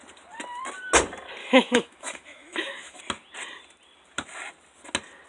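A basketball bouncing and being handled on a concrete driveway: a series of irregular sharp knocks, the loudest about half a second in with a deep thud. A short high call sounds just before it and a brief pitched cry about one and a half seconds in.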